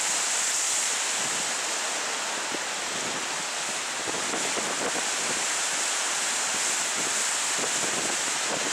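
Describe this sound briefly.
Rough sea churned up by a strong jugo (south-easterly) wind: a steady loud rush of surf surging and breaking against rocks, with wind gusting on the microphone.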